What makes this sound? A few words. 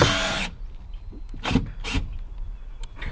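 cordless drill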